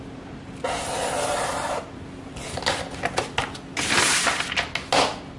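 Felt-tip marker drawn along a metal ruler across a board in one scratchy stroke about a second long, then a run of clicks and knocks as the ruler is lifted and repositioned, a second scraping stretch of a little under a second, and one sharp knock near the end.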